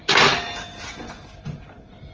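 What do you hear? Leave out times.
Kitchen handling sounds while greasing a cake pan with butter.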